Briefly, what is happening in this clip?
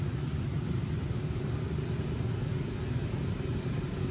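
Steady low rumble with a faint steady hum, like distant engine noise; no single event stands out.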